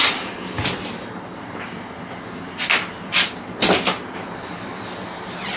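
A few sharp clicks and knocks, as of things being handled or set down. Two louder ones come right at the start, and fainter ones come about two and a half to three and a half seconds in.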